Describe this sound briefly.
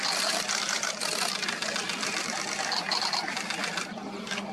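Camera shutters firing in rapid continuous bursts.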